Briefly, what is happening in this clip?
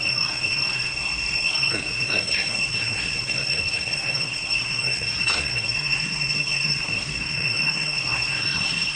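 Steady outdoor background: a constant high-pitched whine over a low rumble, with faint scattered chirps.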